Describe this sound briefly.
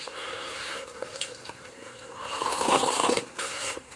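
Fingers mixing and pressing cooked rice and fried food on a plate, in short scattered rustles.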